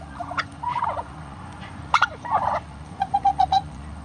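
Domestic white turkey toms gobbling and calling in several separate calls, with a quick rattling run of short notes near the end.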